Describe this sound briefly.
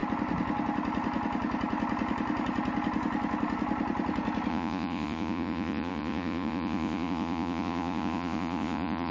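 Small stationary engine driving a drum concrete mixer, running loudly at a constant speed with a rapid, even beat.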